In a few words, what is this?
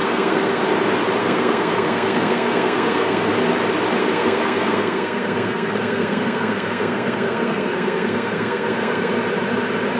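shower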